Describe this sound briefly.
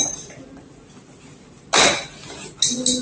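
Metal parts of an airbag vest's gas-cylinder trigger unit being handled, giving a few sharp metallic clinks and knocks.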